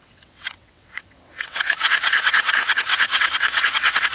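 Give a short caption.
Hands handling plastic snack packaging and a Nutella & Go! cup: scattered crinkles and clicks.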